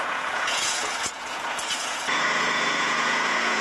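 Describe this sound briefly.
Dump truck's diesel engine running while its raised bed tips a load of sand into a pit.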